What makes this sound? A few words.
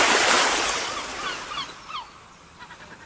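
water splash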